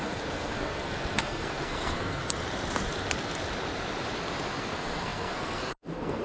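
Steady rushing of river water, with a few faint clicks. The sound breaks off for an instant about five and a half seconds in.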